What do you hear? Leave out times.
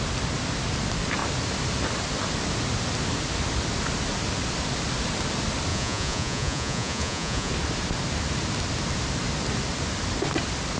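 Wood campfire burning, with a handful of sharp pops and crackles scattered over a steady rushing hiss.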